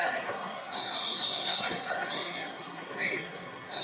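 Wrestling shoes squeaking on vinyl mats as the wrestlers shift their feet: several short squeaks and one longer high squeal about a second in, with a few sharp taps. Murmur of voices in a large, echoing hall underneath.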